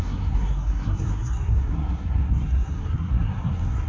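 Steady low rumble of a CSR diesel-electric locomotive heading a container freight train, with small birds chirping over it in short high notes.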